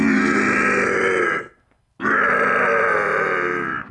Sound effects > Human sounds and actions
Loud Zombie
Decided to do some more zombie sounds! Just remember to give me a credit and all is good.
horror, monster, zombie, undead